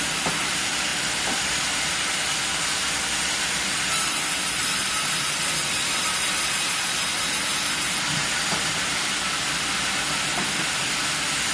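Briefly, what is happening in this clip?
Vertical log band saw with carriage, driven by a 22 kW main motor, running and sawing a log: a steady, even machine noise with a faint hum, holding at one level.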